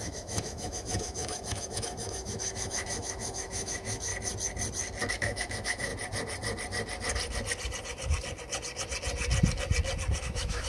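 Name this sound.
scraping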